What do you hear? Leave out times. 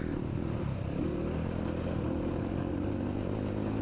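Motorcycle engine running steadily while being ridden, a continuous low drone.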